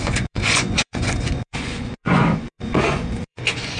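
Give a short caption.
Restocking sounds in quick cuts: aluminium cans and cardboard boxes knocked and slid onto fridge and pantry shelves. A string of short knocks and clatters, with abrupt breaks between clips.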